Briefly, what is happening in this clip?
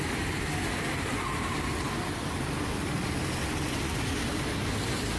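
Steady hiss of heavy rain and water on a flooded street, with car tyres swishing through the water as cars drive slowly past.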